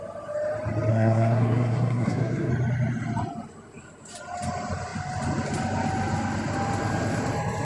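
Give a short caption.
Cabin sound of a Volvo B9TL double-decker bus on the move: diesel engine and drivetrain pulling, with a whine that rises in pitch as the bus gathers speed, easing off and picking up again several times through gear changes and slowing.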